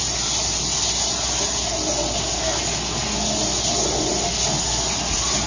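Kitchen faucet running steadily into a sink.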